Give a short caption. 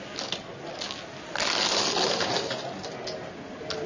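Roulette chips clicking and clattering as the dealer clears the table after a spin.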